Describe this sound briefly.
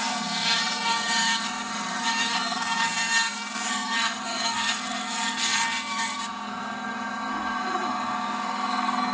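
Spindle moulder (wood shaper) cutting a profile along a thin wooden strip fed against its fence: a steady motor hum under a harsh, uneven cutting noise.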